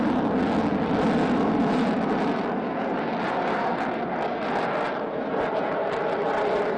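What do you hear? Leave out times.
Eurofighter Typhoon's twin EJ200 turbofan jet engines, loud and steady throughout as the fighter flies its display.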